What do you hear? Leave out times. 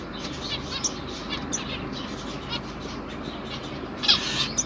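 A flock of caged finches, zebra finches among them, giving scattered short chirps and calls.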